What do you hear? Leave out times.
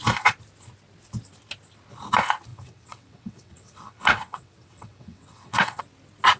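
Kitchen knife cutting cherry tomatoes in half on a plastic cutting board: sharp knocks as the blade meets the board at uneven intervals, with soft rustling between cuts.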